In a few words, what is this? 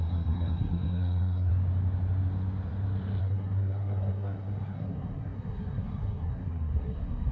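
wind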